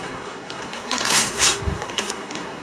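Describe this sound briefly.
Courier shipping packet crinkling and rustling as it is torn open and handled. It comes in irregular bursts.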